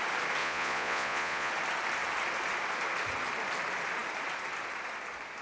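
Audience applauding, fading out over the last two seconds.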